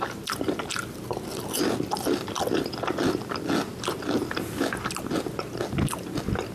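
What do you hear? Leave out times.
Crispy fried chicken wings in lemon pepper butter sauce being bitten and chewed.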